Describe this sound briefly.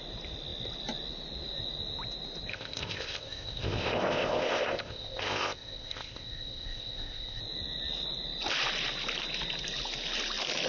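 African elephant drinking at a waterhole.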